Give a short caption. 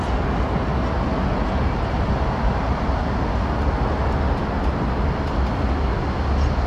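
Steady low rumble and hiss of distant traffic.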